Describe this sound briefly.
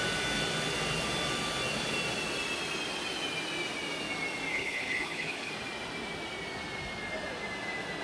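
Westinghouse J34 turbojet running on a test stand: a loud rushing roar with a high whine on top.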